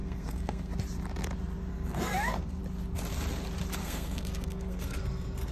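Steady road and engine noise heard from inside a moving car, with scattered small clicks and a short rising squeak about two seconds in.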